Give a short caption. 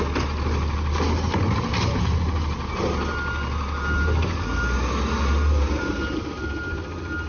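Autocar ACX garbage truck with a Rapid Rail automated side arm at work: the diesel engine runs steadily under the hydraulic arm, with several sharp clanks as the cart is handled and set down.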